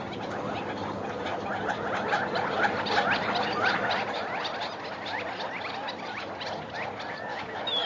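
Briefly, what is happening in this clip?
Many birds chirping and chattering at once in a dense, overlapping chorus.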